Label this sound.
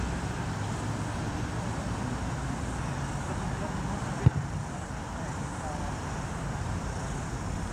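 traffic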